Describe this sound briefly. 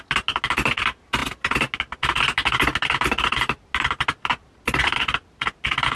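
Typing on a computer keyboard: quick runs of keystrokes with short pauses between them.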